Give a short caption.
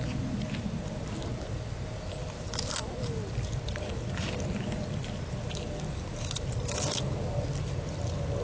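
A Siberian husky chewing and biting a raw radish.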